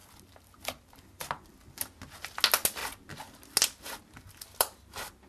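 Pink shaved-ice-textured ICEE slime being squeezed and pressed between the hands, giving a dozen or so irregular sharp clicks and pops as air pockets burst.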